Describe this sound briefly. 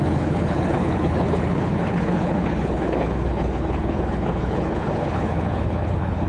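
Lxd2 narrow-gauge diesel locomotive's engine running as it passes close by and pulls away.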